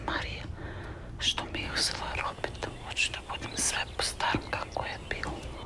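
A young woman whispering in breathy, unvoiced phrases over a faint low steady rumble.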